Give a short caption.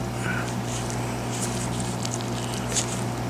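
Small metallic clicks and scrapes of a screwdriver working at the tiny side-panel screws of an iPhone 6, over a steady hum.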